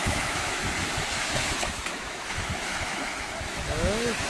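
Small sea waves washing up on a sandy beach, with wind rumbling on the microphone. A short voice sound rises and falls about four seconds in.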